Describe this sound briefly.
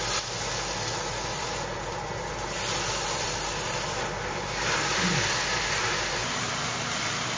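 Steady rushing, hissing kitchen noise from cooking at a gas stove. Its character changes abruptly a few times.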